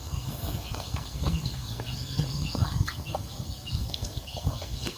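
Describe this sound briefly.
Close-up eating sounds: someone chewing and handling food with their fingers, with soft wet smacks and small clicks.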